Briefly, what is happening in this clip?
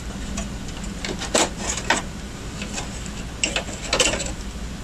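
Irregular plastic and metal clicks and knocks as the blue retention latches of a Dell workstation's expansion slots are released and an old graphics card is unseated and lifted from its PCIe slot.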